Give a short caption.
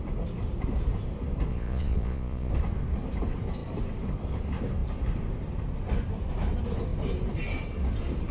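Container flat wagons of a long freight train rolling past, with a steady rumble and clatter of steel wheels on the rails. Brief high-pitched wheel squeals cut in several times.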